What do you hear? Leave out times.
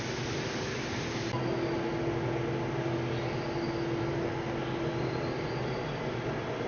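Steady mechanical hum of greenhouse air-handling equipment, with a low drone and a higher held tone over a hiss.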